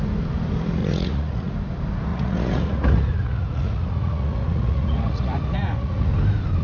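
Honda Gold Wing's flat-six engine idling with a steady low rumble, amid street traffic. A pitched whine drops in pitch about halfway through and holds for a few seconds.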